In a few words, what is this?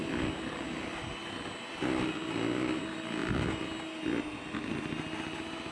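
hand mixer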